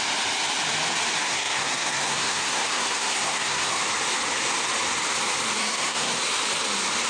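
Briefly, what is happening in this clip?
Small waterfall cascading over rocks: a steady rush of falling water whose tone wavers slowly.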